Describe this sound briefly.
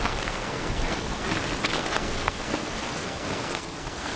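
Nylon tent fabric and a plastic tarp rustling and crinkling as the tent is pressed flat, rolled up and stuffed into its stuff sack.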